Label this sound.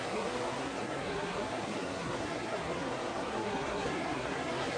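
ocean surf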